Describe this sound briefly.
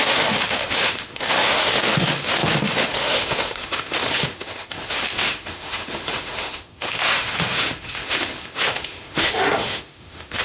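Plastic wrapping and bags crinkling and rustling in irregular bursts as hands handle the wrapped soundbar and its accessory packs in a foam packing box.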